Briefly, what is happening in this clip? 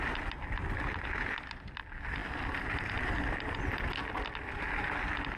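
Mountain bike ridden fast down a rough gravel trail: tyres rumbling and crunching over stones, with an irregular clatter of rattles and knocks from the bike, over a steady rush of wind on the microphone.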